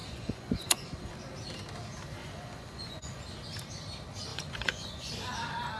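A plastic wiring connector clicking into place with a sharp snap about half a second in, followed by a few light clicks of handling connectors and hoses. Birds chirp faintly near the end.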